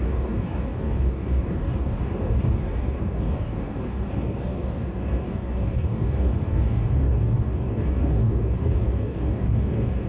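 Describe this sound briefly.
Steady drone of a car at highway speed heard from inside the cabin: a low rumble of tyres on the road and engine, with no breaks or sudden events.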